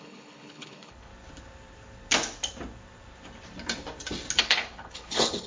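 Handling noises of workholding being undone on a CNC router bed: a small hand tool working at the metal clamps, then the board being lifted off. Several sharp clacks and knocks start about two seconds in.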